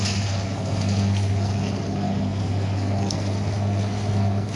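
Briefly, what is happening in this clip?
Boat engine running at a steady speed, a deep, even drone with water and wind noise over it.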